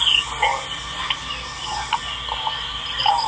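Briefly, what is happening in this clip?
Improvised experimental vocal performance: dense clicking mouth sounds mixed with held high tones.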